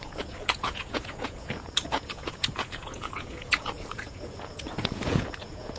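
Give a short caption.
Close-miked eating sounds: fingers mixing chicken biryani on the plate and a stream of wet smacking and clicking from mouth and hands.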